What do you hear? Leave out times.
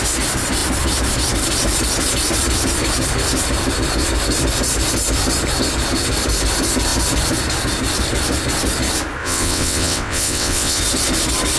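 Naoki Mazaki kurouchi gyuto steel blade rubbed back and forth on an 800-grit sharpening stone: a continuous gritty scraping with a few short pauses.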